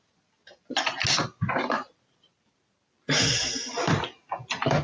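Handling noise from small makeup items: a few clicks and knocks, then a rustling scrape about halfway through followed by more clicks.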